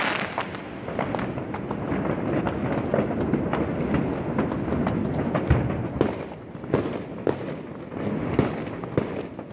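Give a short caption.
Fireworks going off all round: many sharp bangs and cracks in quick succession, some of them loud, over a continuous crackling hiss.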